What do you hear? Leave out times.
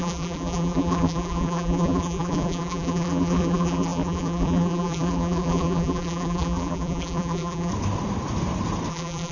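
Steady rain.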